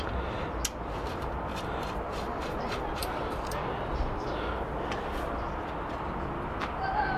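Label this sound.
background rumble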